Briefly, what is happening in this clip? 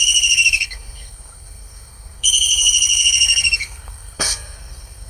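A kingfisher calling.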